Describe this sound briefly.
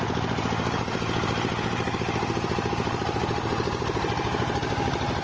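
Paddy thresher running, driven by a small single-cylinder diesel engine: a steady fast engine chug under a steady whine from the spinning threshing drum as rice stalks are fed in.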